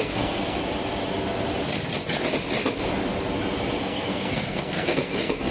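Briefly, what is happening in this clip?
Automatic corrugated-cardboard partition assembly machine running: a steady fast clatter of metal feeders and cardboard strips.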